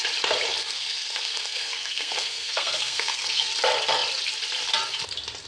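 Boiled mutton pieces frying in hot oil in a large aluminium pot, a steady sizzle as the meat browns. A metal slotted spoon stirs them, scraping and clinking against the pot several times.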